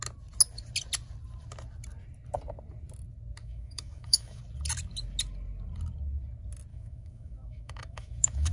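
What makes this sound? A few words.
screwdriver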